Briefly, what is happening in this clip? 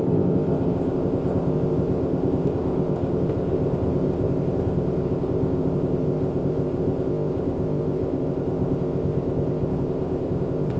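Saab 340's General Electric CT7 turboprop engines and propellers heard from inside the cabin: a loud, steady drone with a low propeller hum as the aircraft taxis after landing.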